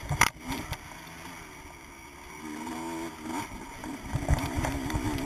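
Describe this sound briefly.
Vintage motocross bike's engine heard up close from on the bike, revving up and easing off again and again as it is ridden hard, with wind buffeting and several sharp knocks.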